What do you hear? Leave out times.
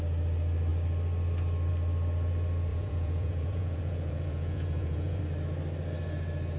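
Tractor diesel engine running steadily under load while pulling a subsoiler through the field, a constant low drone.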